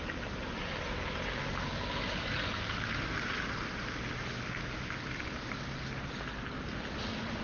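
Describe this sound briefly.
City street traffic.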